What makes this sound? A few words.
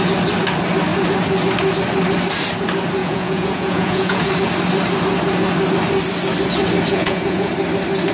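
packing machine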